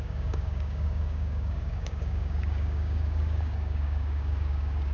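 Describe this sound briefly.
A 2008 Buick Lucerne CXS's 4.6-litre Northstar V8 idling, heard as a steady low exhaust rumble at the rear of the car.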